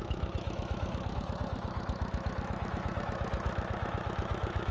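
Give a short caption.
Single-cylinder diesel engine of a loaded công nông farm truck chugging steadily at low speed, its firing strokes in a rapid, even beat.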